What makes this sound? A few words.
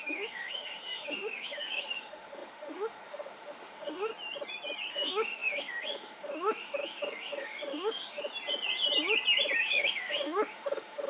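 pheasant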